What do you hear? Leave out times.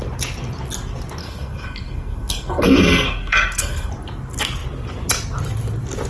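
Close-up chewing and biting of boiled corn on the cob: a steady run of small wet clicks and smacks.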